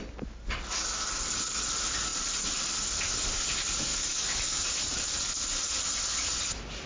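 Shower turned on about half a second in, the water spraying steadily, then shut off abruptly near the end.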